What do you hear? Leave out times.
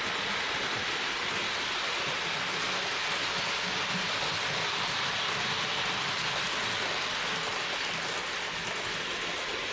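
HO-scale model train running on an analog layout: a steady whirring hiss of the small electric motor and metal wheels rolling on the rails, with a faint steady hum.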